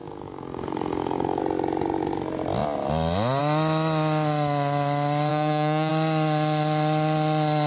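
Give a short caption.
Two-stroke petrol chainsaw revving up to full throttle and cutting through logs, its pitch sagging briefly under load.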